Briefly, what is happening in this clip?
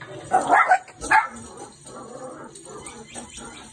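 Small chihuahua-type dog barking in short, sharp bursts.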